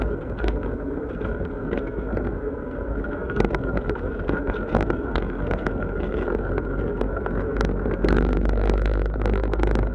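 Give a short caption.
Bicycle riding noise.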